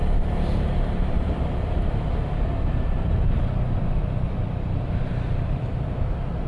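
Motorcycle riding noise heard from the rider's own bike while cruising: a steady low engine hum under a constant rumble of road and wind noise. A brief vocal sound comes near the end.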